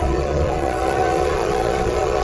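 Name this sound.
steam whistle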